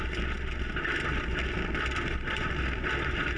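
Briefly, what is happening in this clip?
Ford Raptor prerunner driving on a desert dirt track, heard from a camera mounted on the truck: its engine runs steadily under continuous road and wind noise.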